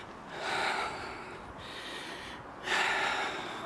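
A woman breathing heavily as she walks uphill, with several loud breaths, the strongest about a second in and about three seconds in. She is out of breath from the climb, which she puts down to being seven months pregnant and having chronic asthma.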